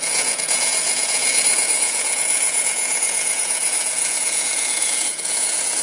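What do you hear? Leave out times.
Band saw running and cutting through a thick pine board, a steady loud rasp of the blade in the wood.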